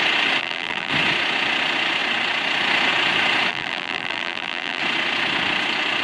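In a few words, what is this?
tractor engine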